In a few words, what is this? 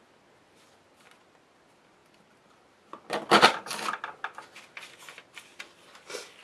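paper punch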